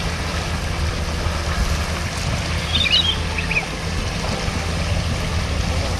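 Shallow river rushing steadily over stones, with a few short high bird chirps about three seconds in.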